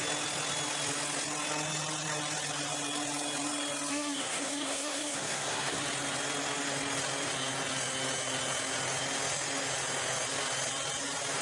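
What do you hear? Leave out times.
Electric random-orbit sander running steadily on a wood slab, sanding back the charred surface of Lichtenberg fractal burns.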